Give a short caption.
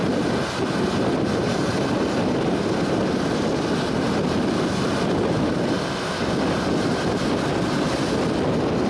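Steady drone of a small harbour workboat's diesel engine running under way.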